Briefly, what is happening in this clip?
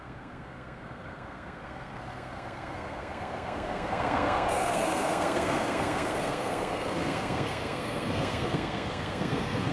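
High-speed container freight train running through a station at speed.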